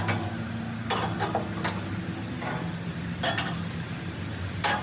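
Metal tongs clicking and scraping against the grates of a Weber gas grill as barbecued ribs are picked off onto a plate: about eight irregular sharp clicks over a steady low hum.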